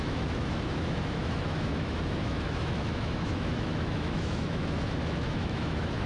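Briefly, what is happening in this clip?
Steady rush of airflow over a wing-mounted action camera in flight, over the constant low drone of a Grumman Tiger's four-cylinder Lycoming O-360 engine and propeller.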